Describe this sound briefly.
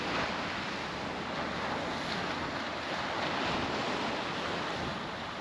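Sea surf washing on the shore, mixed with wind on the microphone: a steady rush of noise.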